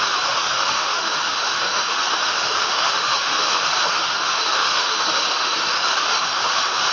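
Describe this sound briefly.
Tubewell pipe discharging a heavy stream of water into a concrete tank: a steady gushing splash, with a thin steady high whine under it.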